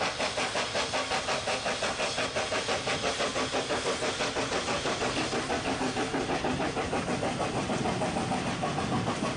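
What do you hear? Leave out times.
SECR P Class 0-6-0 tank locomotive No.323 working a train under steam.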